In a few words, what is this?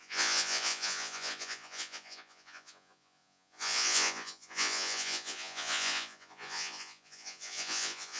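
plastic bag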